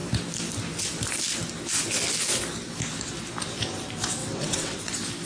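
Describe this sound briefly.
Fingertips pinching, rubbing and tugging strands of oiled hair at the scalp, giving faint, irregular crackles and rustles: ASMR hair cracking.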